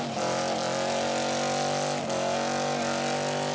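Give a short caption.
Car engine revved up to high rpm and held there at full throttle, its rear tyres spinning and squealing under the load of a tug-of-war pull.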